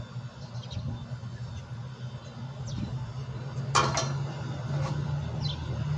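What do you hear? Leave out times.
A row of hermetic refrigeration compressors running with a steady low hum.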